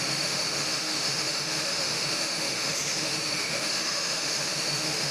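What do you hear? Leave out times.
Automatic lathe running, turning brass parts under a flood of cutting oil: a steady machine noise with a constant high whine and a low churning.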